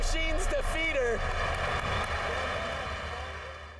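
Arena crowd cheering and applauding, with a man's voice calling out over it in the first second or so. The crowd noise fades out over the last two seconds.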